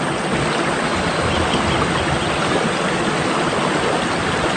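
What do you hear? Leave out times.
Shallow rocky stream flowing among boulders: a steady, faint rush of water that does not change.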